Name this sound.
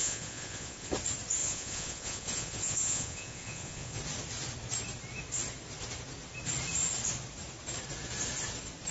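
bird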